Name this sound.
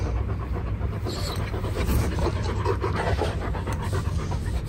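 dog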